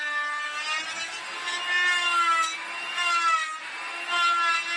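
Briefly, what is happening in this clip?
Electric woodworking power tool running under load.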